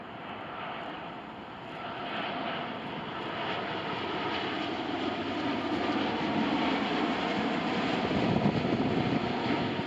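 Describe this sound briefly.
Jet noise of an Air Canada Boeing 787 on final approach with its landing gear down.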